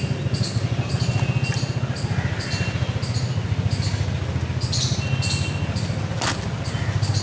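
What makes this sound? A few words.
insects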